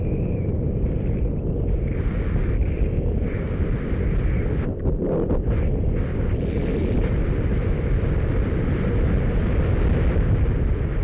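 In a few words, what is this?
wind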